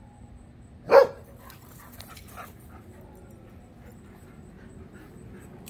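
A goldendoodle barks once, a single short bark about half a second in, amid play among the dogs.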